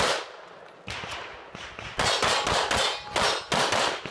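Rapid pistol fire: sharp shots, mostly in quick pairs. A pause of about a second and a half follows the first pair, then about six more shots come in quick succession.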